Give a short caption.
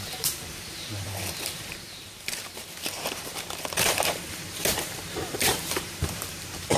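A series of sharp crackles and rustles, about five of them spread out, the last one fuller and louder.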